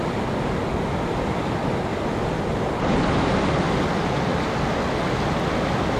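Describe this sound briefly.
Wind buffeting the microphone.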